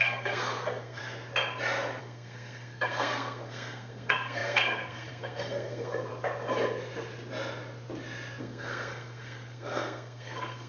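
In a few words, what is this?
breathing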